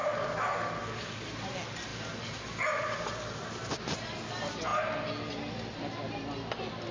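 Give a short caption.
Background chatter over a steady low hum.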